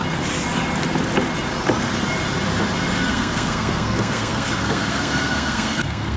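Cardboard box and plastic bag rustling as an air pump is unpacked, with two sharp knocks about a second and a half and one and a half seconds in, over a steady low hum.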